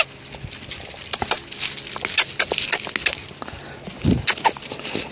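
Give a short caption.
Dry grass stalks and stems crackling with irregular sharp clicks, about a dozen, as a hand pulls and parts them at the ground.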